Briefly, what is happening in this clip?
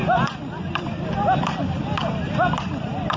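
Frescobol paddles hitting the ball in a fast rally.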